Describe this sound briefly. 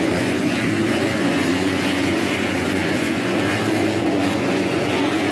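Modified underbone (bebek) race motorcycles on a dirt grasstrack, several engines running hard at once, their pitch rising and falling as the riders rev through the course.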